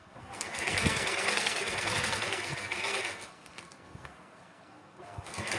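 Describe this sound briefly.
Sewing machine stitching in two runs.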